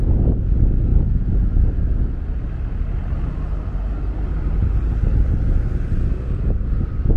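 Wind rumbling and buffeting on the microphone over the noise of street traffic, with a passing vehicle swelling in the middle.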